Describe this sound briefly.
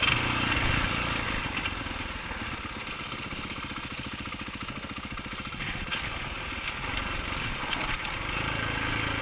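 Dirt bike engine being ridden on a trail. The throttle eases off in the first part.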